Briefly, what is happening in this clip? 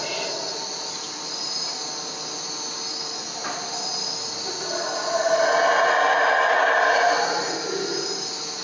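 A distant troop of howler monkeys (Yucatán black howlers) calling in long, rising-and-falling howls.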